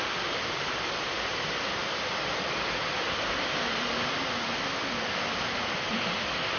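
Steady rushing background noise, with a faint voice speaking briefly about halfway through.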